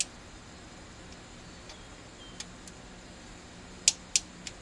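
A few sharp, separate metal clicks and ticks from small bolts being tightened into the aluminum Holley 600 carburetor's fuel bowl, with the loudest cluster of three about four seconds in.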